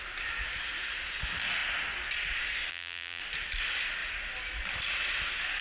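Ice hockey rink during play: skates scraping on the ice as a steady hiss, with several sharp clacks of sticks and puck, the loudest about three and a half seconds in.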